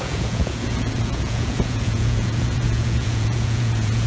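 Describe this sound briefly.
A boat's motor running at a steady speed under wind buffeting the microphone, as the boat cruises along the canal.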